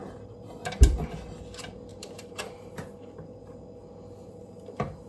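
Handling noise around a metal baking sheet of cookies: one firm knock about a second in, then a few light clicks and taps, over a faint steady hum.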